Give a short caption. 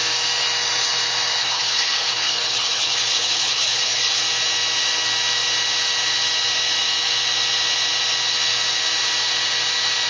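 Electric heat gun running steadily, its fan blowing with a constant whir and a few steady whining tones.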